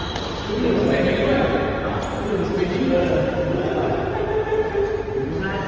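Badminton rally in a large hall: several sharp racket-on-shuttlecock hits, with footwork and players' voices on the court between them.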